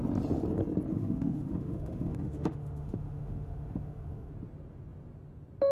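Low rumble of a bus engine fading away steadily, with a few faint clicks. Near the end an electric piano chord comes in sharply.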